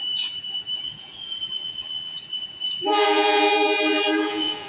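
A diesel locomotive's air horn gives one loud, low blast lasting under two seconds, about two-thirds of the way in. A steady high-pitched squeal runs under it for most of the clip.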